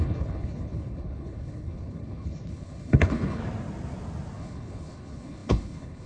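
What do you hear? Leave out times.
Aerial firework shells bursting, about five sharp bangs at uneven intervals. The bigger ones trail off in a rolling rumble.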